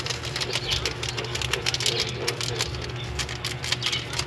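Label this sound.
seasoning sachet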